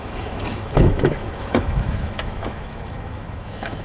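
Doors of a Chevrolet Tahoe SUV being handled: a sharp thud about a second in, then a lighter latch click shortly after, followed by a few faint ticks.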